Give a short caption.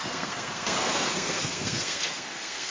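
GNR N2 class 0-6-2T steam tank locomotive hissing steam as it moves slowly, a steady rushing hiss with an uneven texture.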